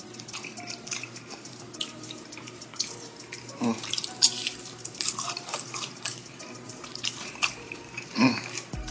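Close-up mukbang eating: wet mouth clicks and lip smacks while chewing boiled seafood-boil potato and shrimp. Two brief vocal sounds come about four and eight and a half seconds in, the second the loudest moment.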